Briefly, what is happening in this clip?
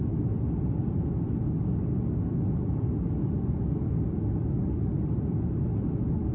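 Steady, loud low rumble of an Airbus A330's engines and airflow heard inside the passenger cabin.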